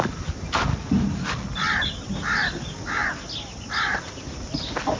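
A bird calls faintly four times in a row, short harsh calls about two-thirds of a second apart, starting about two seconds in. A few faint clicks come before them.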